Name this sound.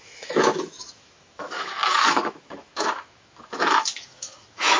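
metal tools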